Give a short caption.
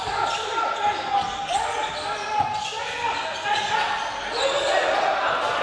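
Basketball game in a gym: spectators talking and shouting over the thump of the ball being dribbled on the hardwood.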